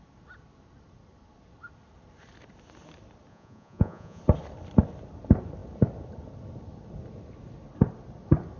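Fireworks going off: about four seconds in, a quick run of five sharp bangs about half a second apart, then after a short pause three more at the same pace.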